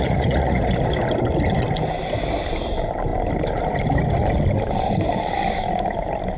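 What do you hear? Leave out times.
Scuba diver breathing through a regulator underwater.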